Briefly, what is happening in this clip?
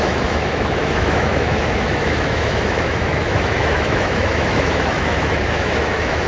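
Small choppy sea waves washing and lapping steadily onto a sandy beach.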